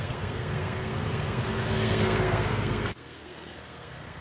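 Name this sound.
motor scooter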